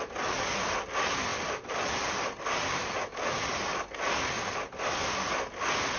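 Brother KH-950i knitting machine carriage pushed back and forth along the needle bed, knitting rows of Fair Isle: a steady rushing rasp on each pass, broken by a short gap each time it reverses at the end of the row, about nine passes in quick succession.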